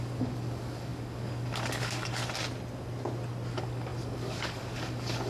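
Room tone in a computer lab: a steady low hum, with a few faint clicks and rustles about one and a half seconds in and again near the end.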